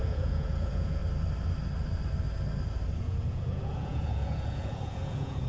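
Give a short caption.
Inside a LiAZ 5292.22 city bus on the move: the engine and drivetrain run steadily, their pitch shifting a few times with speed.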